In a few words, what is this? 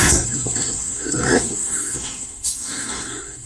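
footsteps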